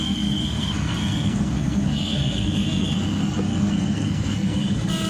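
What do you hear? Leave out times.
Road traffic with car horns honking.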